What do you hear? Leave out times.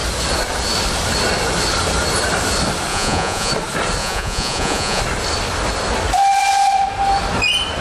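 Small industrial saddle-tank steam locomotive moving off, with steam hissing from its open cylinder drain cocks and exhaust.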